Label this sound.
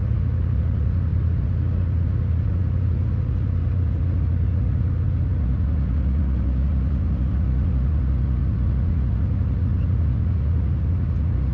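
truck engine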